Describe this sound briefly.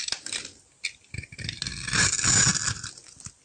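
Utility knife blade cutting through a grid-scored bar of dry soap, the small soap cubes crunching and crackling as they break off.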